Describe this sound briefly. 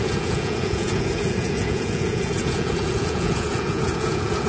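Truck-mounted borewell drilling rig running: a steady engine sound with occasional knocks from the drilling.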